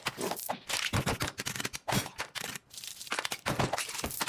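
Plastic cling film crinkling and crackling as it is handled and pressed, a rapid irregular run of sharp little crackles.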